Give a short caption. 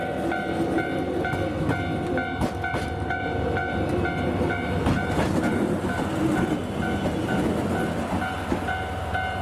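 Snow-covered container wagons clattering past over the rail joints, with a steady high-pitched ring over them.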